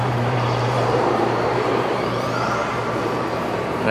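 Steady background noise of an indoor shopping mall concourse: an even low hum under a broad hiss of air-handling and general room noise.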